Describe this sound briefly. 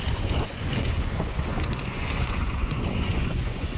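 Wind buffeting the microphone over the rumble of a mountain bike's tyres on a dry dirt trail at speed, with scattered small clicks and rattles from gravel and the bike.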